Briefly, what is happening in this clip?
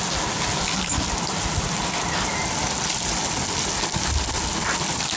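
Water spraying from a garden hose onto a grass lawn: a steady hiss with a few brief louder spurts.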